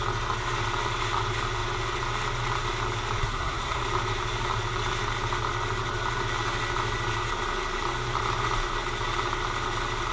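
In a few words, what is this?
milling machine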